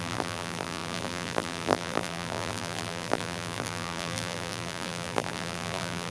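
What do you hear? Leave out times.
Heavy rain falling steadily, a continuous hiss with many sharp drips and splashes of drops striking surfaces.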